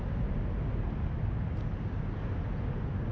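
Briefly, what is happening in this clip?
Steady low rumble of outdoor city noise, made up of wind on the microphone and street traffic.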